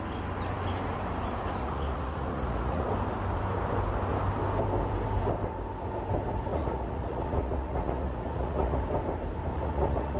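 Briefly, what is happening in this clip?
North–South Line (red line) MRT train passing, with a steady rumble and rail clatter.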